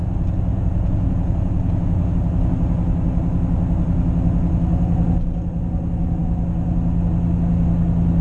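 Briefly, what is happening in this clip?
Cabin sound of a 2011 Ford F-250 with the 6.7 L Powerstroke V8 turbodiesel cruising at about 50 mph.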